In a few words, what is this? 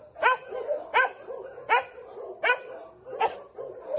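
dog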